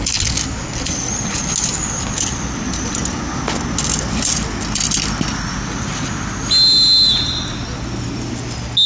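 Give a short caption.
Metal chain collar jingling and clicking in irregular bursts as the dog moves at heel.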